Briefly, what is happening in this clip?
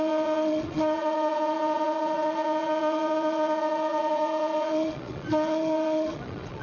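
Electric locomotive horn heard from the cab, blown in long steady single-pitched blasts.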